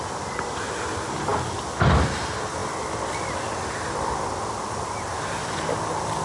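A single dull thump about one and a half seconds in, over faint outdoor background noise.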